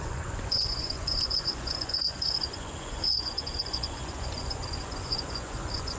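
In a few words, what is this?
insect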